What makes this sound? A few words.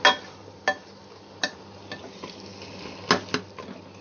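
spoon stirring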